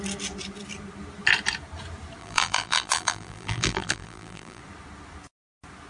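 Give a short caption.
A metal kitchen knife clicking and scraping against a plate and Oreo cookies as the cream filling is scraped off: scattered sharp clicks.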